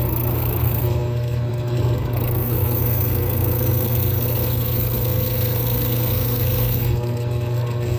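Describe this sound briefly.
Rong Fu RF-31-style mill-drill spindle starting up and running steadily with a hum.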